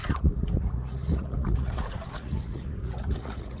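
Wind buffeting the microphone in an uneven low rumble, with the slosh of water around a small open boat and a few light knocks.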